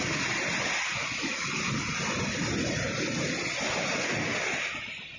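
Ocean surf: a wave breaking and washing over rocky shore, a steady rushing hiss that fades away over the last second or so as the water draws back.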